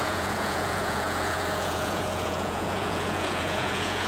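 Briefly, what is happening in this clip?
Steady drone of heavy demolition machinery: a high-reach demolition excavator's engine running while it works, with a dust-suppression misting fan running close by. It is a constant low hum with a few steady tones over it and no sharp impacts.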